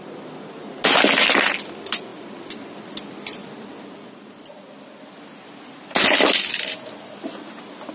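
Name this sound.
BB impact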